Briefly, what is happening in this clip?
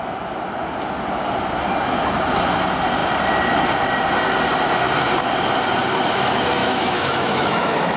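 Container freight train hauled by a diesel locomotive passing through a station at speed without stopping: a loud, steady rumble of the engine and the long run of wagon wheels clattering over the rail joints.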